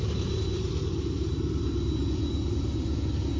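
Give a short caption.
Freight cars of a long manifest train rolling past close by: a steady heavy rumble of steel wheels on rail.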